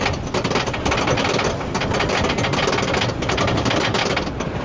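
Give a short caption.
Chain lift of an Intamin wooden roller coaster hauling the train up the lift hill: a steady, rapid clacking of chain and ratchet under the cars.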